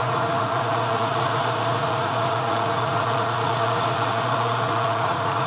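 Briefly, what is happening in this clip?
Metal lathe running steadily, its three-jaw chuck spinning while a boring bar cuts inside the workpiece: a steady hum with two held tones over a hiss.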